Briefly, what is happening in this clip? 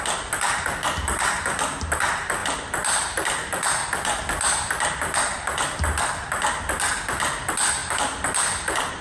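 Celluloid-style table tennis ball clicking off rackets and the table.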